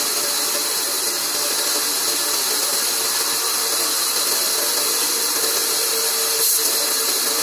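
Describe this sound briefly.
Large vertical band saw running and cutting through a log, a steady whine with a hiss of sawing. The sound of the cut changes several times as the log is pushed through and drawn back.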